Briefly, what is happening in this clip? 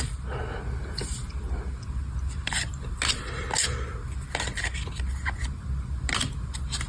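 Baseball trading cards shuffled through by hand: faint sliding of card stock with a dozen or so soft, irregular clicks and flicks as cards are moved from the front of the stack to the back.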